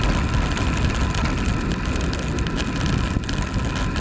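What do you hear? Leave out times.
Wind rushing and buffeting over the microphone of a camera on a road bike descending at speed, mixed with tyre noise on tarmac, steady throughout with a faint steady whine above it.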